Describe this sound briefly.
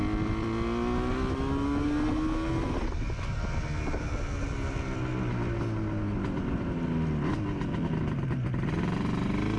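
1980 Yamaha RD400's air-cooled two-stroke parallel twin being ridden, its pitch repeatedly climbing and falling as it accelerates, changes gear and slows.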